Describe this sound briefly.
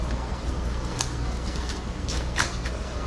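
A large knife working through a giant bluefin tuna, giving irregular sharp clicks and knocks as the blade meets bone and the wooden board. A steady low machine hum runs underneath.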